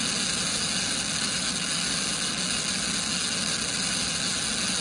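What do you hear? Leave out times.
Steady rush of wind and road noise picked up inside a police car travelling at high speed, an even hiss that holds at the same level throughout.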